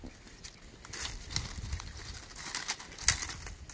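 Dry branches rustling and small twigs crackling as a dead sapling is bent and stripped by hand, in a few short bursts, the loudest a little after three seconds in.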